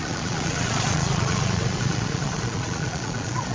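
Low engine hum of a passing motor vehicle, swelling about half a second in and then fading, over a steady hiss.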